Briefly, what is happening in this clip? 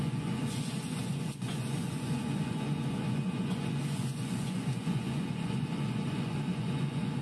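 Steady loud roar of a commercial gas wok range's burner and kitchen extractor fan, with the ladle scraping and knocking against the steel wok now and then as the sauce simmers.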